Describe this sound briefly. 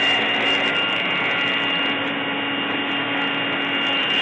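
CNC machine running.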